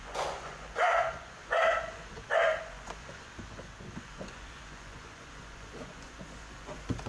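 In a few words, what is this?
dog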